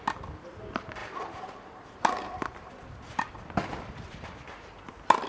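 Tennis balls being hit in a groundstroke rally on a clay court: sharp racket pops with softer ball bounces between them. The two loudest hits come about three seconds apart.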